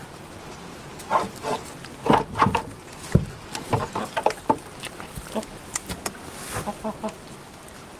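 Hens clucking in short bursts, mixed with crisp crunching as a goat bites and chews a piece of red vegetable held out by hand.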